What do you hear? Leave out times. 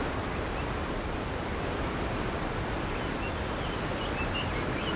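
Ocean surf.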